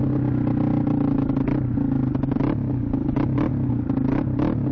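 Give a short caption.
Yamaha Mio Sporty scooter's single-cylinder engine running under way, heard from the rider's seat with rough crackling from wind on the microphone.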